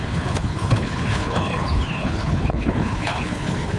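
A large forklift's engine running as the forklift drives into a shipping container on a trailer, a dense steady rumble with a few sharp knocks.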